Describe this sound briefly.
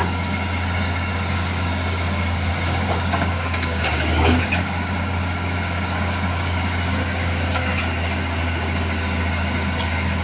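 Komatsu PC210 hydraulic excavator's diesel engine running steadily under load while it loads rock into a steel dump truck.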